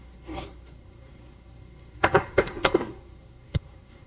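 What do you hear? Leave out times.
Socket wrench working the brake caliper bolts and the steel caliper being worked off its mounting: bursts of rapid clicking and metal-on-metal clinks in several separate spells.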